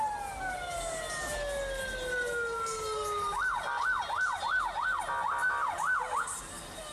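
Siren sounding: a held wail winds slowly down in pitch over about four seconds, then switches to quick up-and-down sweeps, about two a second, for some three seconds.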